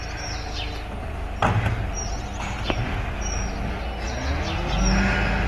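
Small birds chirping in short repeated bursts over a steady low background rumble, with one sharp knock about a second in.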